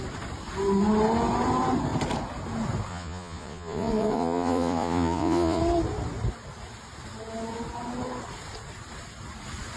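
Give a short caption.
Lamborghini Huracán V10 engine accelerating hard.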